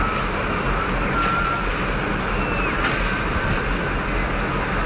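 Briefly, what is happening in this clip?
Steady rush of traffic and floodwater.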